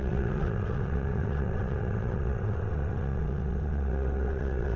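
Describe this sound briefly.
Motorcycle running steadily on the road, its engine note drifting slowly up and down over a loud, steady rushing noise.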